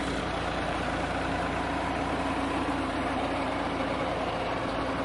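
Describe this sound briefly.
New Holland Ghazi tractor's diesel engine running steadily, turning a shaft and belt pulleys that drive two tubewell pumps.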